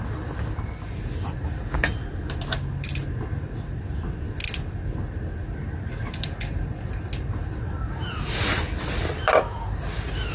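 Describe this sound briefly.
Irregular metal clicks and taps from a socket wrench with a Torx bit as the coolant bleed screw on a Peugeot 206 engine is seated and tightened.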